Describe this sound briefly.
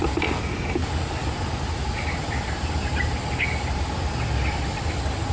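Forest ambience.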